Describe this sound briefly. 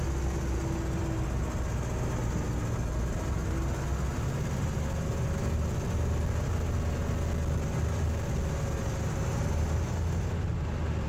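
Vintage snowcat's engine running steadily under load while climbing a snowy trail, heard from inside the cab: a constant low drone with a whine that wavers in pitch.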